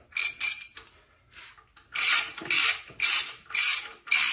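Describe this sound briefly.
Ratchet wrench clicking in repeated short strokes as it turns the screw of a bearing-press tool, drawing a brass spigot (pilot) bearing into the crankshaft.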